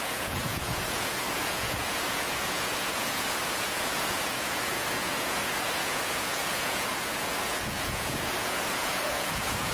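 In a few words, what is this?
typhoon wind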